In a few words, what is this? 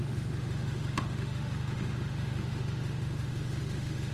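car engine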